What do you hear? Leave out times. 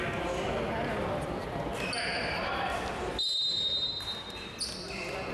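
Basketball game in a large sports hall: a basketball bouncing on the hardwood court amid players' voices, with the hall's echo.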